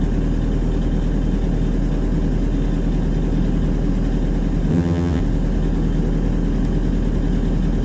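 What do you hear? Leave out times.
Diesel engine of a Volvo EWR150E wheeled excavator running steadily, heard from inside the cab as a constant deep hum while the machine works.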